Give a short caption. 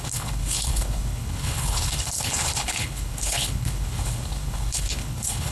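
Fingers pressing, poking and folding a pink slime mixed with star-shaped spangle glitter, giving a crackling sound in irregular bursts.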